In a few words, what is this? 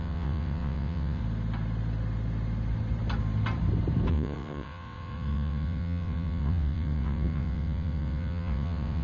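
excavator engine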